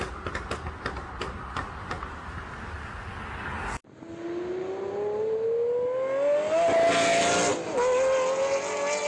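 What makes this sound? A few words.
sports car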